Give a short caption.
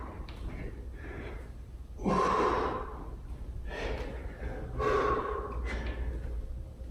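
A man breathing hard from exertion during plank rotations.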